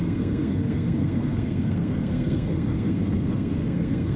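Cabin noise inside a jet airliner on its landing approach: a steady, unbroken low rumble of the turbofan engines and airflow.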